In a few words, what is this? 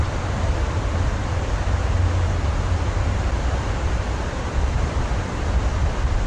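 river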